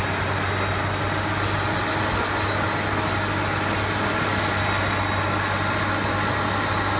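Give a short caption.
Claas Jaguar self-propelled forage harvester chopping standing corn for silage: a steady mechanical drone with a steady high whine, unchanging throughout.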